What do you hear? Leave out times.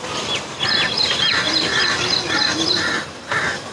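Birds calling and chirping repeatedly in the background, many short calls in quick succession.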